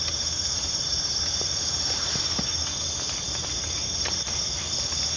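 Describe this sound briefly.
A steady night chorus of jungle insects: several high-pitched trills layered together and holding constant.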